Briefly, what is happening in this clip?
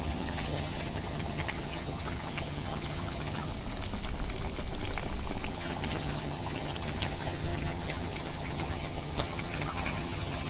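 Chunks of beef deep-frying in bubbling hot oil: a steady sizzle full of fine crackles and pops.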